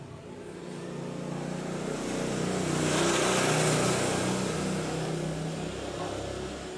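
A motor vehicle passing on a nearby road: its engine and road noise build steadily, are loudest about three seconds in, then fade away.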